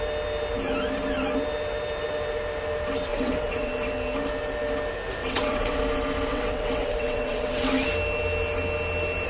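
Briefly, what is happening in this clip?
Alfawise U10 3D printer printing: its stepper motors give short whining tones that glide up, hold and drop as the print head and bed start and stop each move, over a steady hum.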